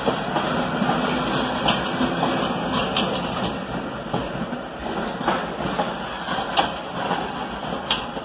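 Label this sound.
subway train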